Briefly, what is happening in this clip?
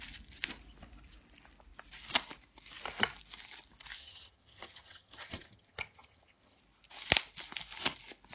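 A padded kraft-paper mailer and clear plastic wrapping being handled, torn open and unwrapped by hand: irregular bursts of rustling and crinkling with short pauses, and a couple of sharp clicks.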